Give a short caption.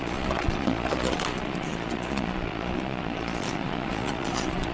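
Paint bottles, a plastic palette and a cardboard box being handled.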